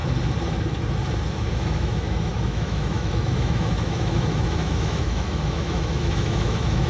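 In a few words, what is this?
combine harvester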